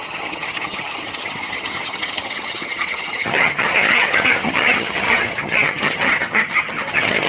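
Water pouring from a hose into a plastic-lined pool, a steady splashing. About three seconds in, a group of young domestic ducks quack over and over in quick short calls.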